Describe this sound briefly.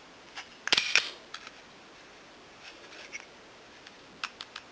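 Glock 23 .40-calibre pistol being handled: scattered sharp clicks of its trigger and action being worked.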